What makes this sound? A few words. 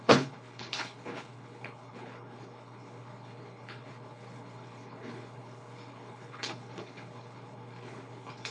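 cream pie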